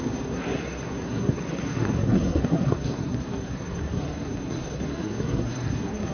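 Wind buffeting the microphone: a gusty, uneven low rumble, with a brief high beep just after the start.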